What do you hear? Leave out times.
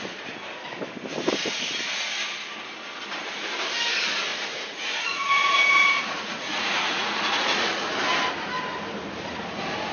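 Freight train's hopper cars and boxcars rolling past close by: steel wheels clattering on the rails, swelling and fading as each car goes by, with a few brief high-pitched wheel squeals.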